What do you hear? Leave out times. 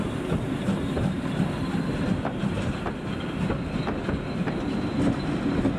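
South Australian Railways 620 class steam locomotive 621 working a passenger train: steam hissing with regular exhaust beats.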